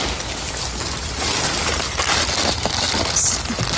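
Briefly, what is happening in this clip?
Thin plastic bags rustling and crinkling in quick, uneven crackles as gloved hands rummage through a dumpster full of them.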